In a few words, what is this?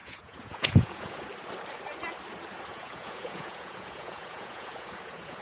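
stream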